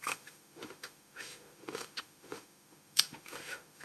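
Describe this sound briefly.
Close-up crunching and chewing of crisp, unripe sour mango (mamuang bao): repeated sharp, irregular crunchy bites, a few of them louder, over a faint steady low hum.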